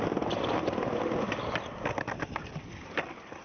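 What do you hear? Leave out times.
Skateboard wheels rolling over rough paving and the trucks grinding along a concrete ledge, a long continuous scraping rumble.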